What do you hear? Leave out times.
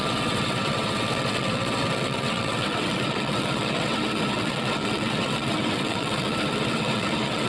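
Diesel engine of a Lovol backhoe loader running steadily while it works its hydraulics to climb down off a dump truck.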